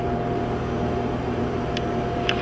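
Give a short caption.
Steady background hum and hiss of a room.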